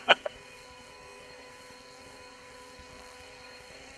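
A short laugh over the aircraft radio, then near silence with only a faint steady electrical hum on the line.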